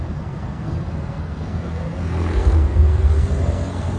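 City road traffic: cars and motorcycles running past below, a steady rumble that grows louder about halfway through as a vehicle passes close.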